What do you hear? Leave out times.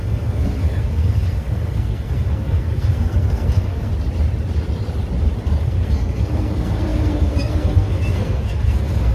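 Union Pacific manifest freight train's autorack cars and boxcars rolling past close by, a steady low rumble of steel wheels on rail.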